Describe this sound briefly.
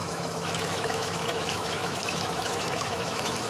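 Steady sound of trickling water.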